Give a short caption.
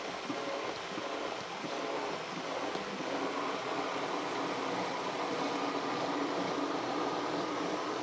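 Countertop blender running continuously at speed, blending frozen bananas, frozen blueberries, spinach, almond butter and water into a smoothie.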